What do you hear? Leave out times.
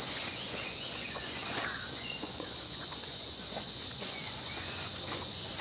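A steady high-pitched insect chorus.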